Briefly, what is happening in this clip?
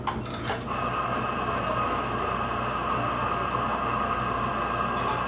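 Two short clicks.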